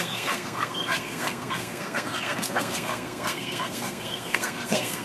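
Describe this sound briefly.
A small dog panting in a quick, even run of short breaths, winded from running and leaping.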